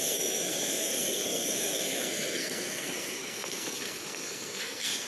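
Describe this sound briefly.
Coleman 533 pressurised liquid-fuel camp stove burner running with a steady rushing roar under a rack of toasting bread.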